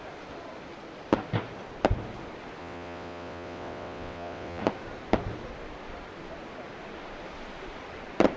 Summer Fireworks on the Beach
Friday night firework display in Bournemouth, UK. August 13th 2021. Field Recording of the whole display on the pier. From about a kilometre distance. Waves on the beach, crowds. Some wind noise. Applause at the end. Zoom H4n Pro woth Rode Videomic.
Field-Recording, beach, Crowd, Fireworks, summer, Bournemouth, evening, West-Cliff